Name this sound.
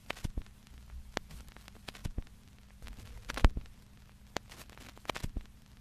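clicks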